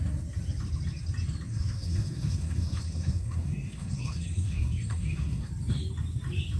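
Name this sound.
bird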